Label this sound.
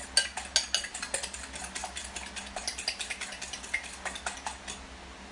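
fork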